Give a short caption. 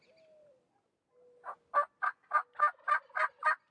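Wild turkeys calling in long runs of rapid, evenly spaced notes.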